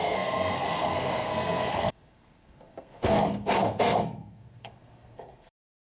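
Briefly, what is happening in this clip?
Bursts of hand-tool noise, in short pieces that start and stop abruptly, from work on the hood fasteners of a John Deere 5520 tractor.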